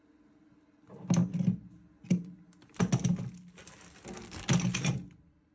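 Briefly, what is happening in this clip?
Tumble dryer parts being handled: bursts of clicking, clattering and scraping.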